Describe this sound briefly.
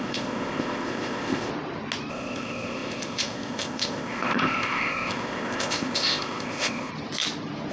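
Cassava root being peeled on a plastic cutting board.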